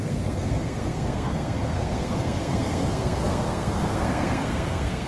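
Sea surf breaking and washing up a sandy beach, a steady rush that swells about halfway through, with wind rumbling on the microphone.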